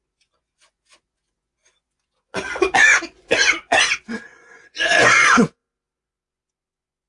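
A man coughing hard from the heat of chilli ramen: a quick run of about four coughs starting about two and a half seconds in, then one longer, harsher cough.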